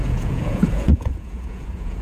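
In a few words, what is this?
car chime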